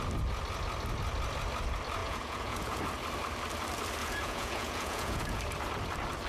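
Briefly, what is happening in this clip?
Engines of heavy off-road trial trucks running under load as they crawl up and across steep slopes, a deep rumble that swells and eases.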